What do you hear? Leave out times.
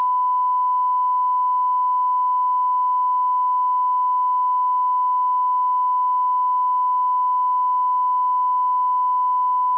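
Continuous television test tone sounding at one steady pitch and level alongside a colour-bar test card, the signal a channel sends while it is off the air.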